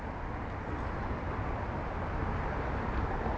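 Steady low rumble with a faint hiss and no distinct events.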